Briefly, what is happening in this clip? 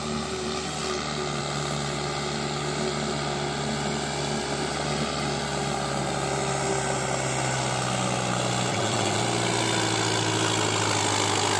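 Preet 6049 60 HP tractor's diesel engine running steadily under load as it pulls a trolley loaded with gravel.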